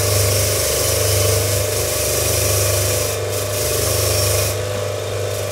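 Bench grinder running with a wire wheel, its bristles scrubbing rust off the threads of a steel screw-press screw: a steady, hissing scrub over the motor's hum. The scrubbing drops off briefly twice, the second time for about a second near four and a half seconds in.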